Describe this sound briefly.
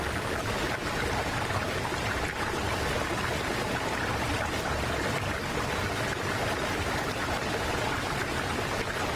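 Water pouring steadily from a small watering can, a loud, even rushing hiss with no break.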